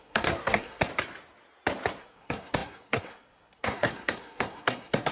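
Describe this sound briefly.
Firecrackers set off along a lit fuse rope, a Fallas traca, going off in long, rapid rattling runs of bangs with a couple of brief pauses.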